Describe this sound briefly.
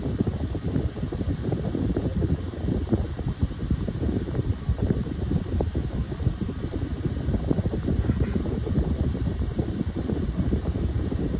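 Two small electric desk fans running together, a 6-inch Airflo and a 9-inch Challenge high-velocity fan on medium speed. A steady rush of air with gusty buffeting from the airflow hitting the microphone.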